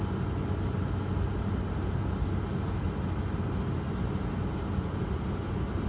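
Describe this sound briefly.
Ford F-350 pickup driving on a paved road, heard from inside the cab: a steady low engine hum with road noise.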